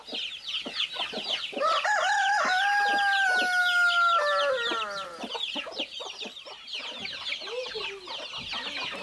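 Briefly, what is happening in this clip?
Farmyard chickens.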